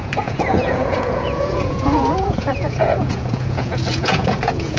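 Hens clucking, with a drawn-out wavering call in the first couple of seconds. Two sharp knocks a little past four seconds in.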